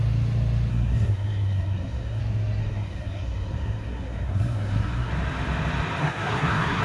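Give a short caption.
Monster truck's supercharged V8 engine heard close up from inside the cab.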